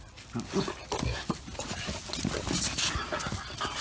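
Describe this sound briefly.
Dogs, among them a Belgian Malinois and a Dogo Argentino, scuffling and moving about over gravel and leaf litter: an irregular run of footfalls, scrapes and clicks, with a few louder low bumps.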